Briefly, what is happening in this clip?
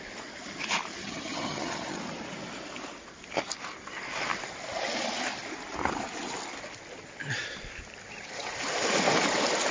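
Small waves breaking and washing over shingle at the water's edge, swelling and easing, with a few short sharp clicks and splashes.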